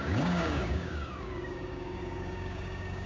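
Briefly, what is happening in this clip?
BMW K 1600 GT's inline six-cylinder engine idling steadily.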